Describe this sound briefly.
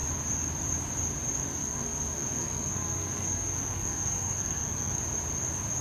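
Night insects, crickets, trilling without a break in one steady high-pitched chorus.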